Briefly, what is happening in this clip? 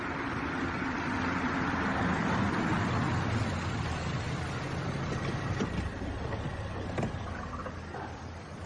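A car on a wet street.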